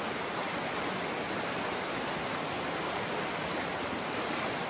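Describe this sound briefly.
River water rushing steadily, a dense even hiss of moving water.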